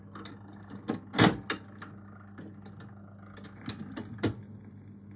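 Pye Black Box record player's automatic changer cycling: a series of mechanical clicks and clunks, the heaviest about one and a half seconds in, as a 78 rpm record drops from the spindle onto the platter and the pickup arm swings over, over a steady low hum.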